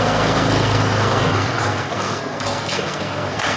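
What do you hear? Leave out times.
A small engine passing by.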